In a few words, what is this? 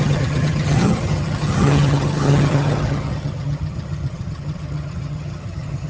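car engine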